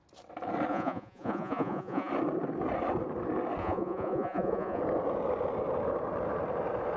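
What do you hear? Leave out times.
Steady rushing, scraping noise of moving fast along a paved street, with wind on the microphone and rolling on the asphalt.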